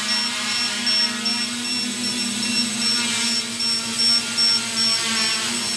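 AeroBerry quadcopter's electric motors and propellers buzzing steadily as it hovers, the pitch wavering slightly as it holds position. A high thin beep repeats a little over twice a second throughout.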